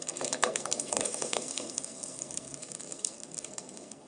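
Coconut paste being poured into a pan of simmering curry: a dense run of small crackles and wet splats, busiest in the first two seconds and thinning out towards the end.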